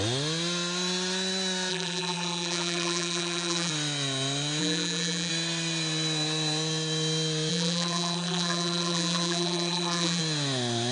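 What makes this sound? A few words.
chainsaw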